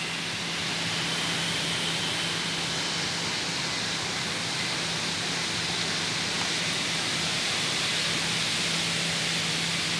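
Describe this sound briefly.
Blast furnace cast house during hot-metal tapping: a loud, steady rushing noise as molten iron streams out and throws sparks.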